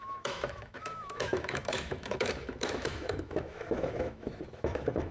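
Irwin one-handed bar clamps being released and lifted off a glued wooden lamination: a quick, irregular run of plastic clicks, clacks and knocks as the clamps are unlatched and handled.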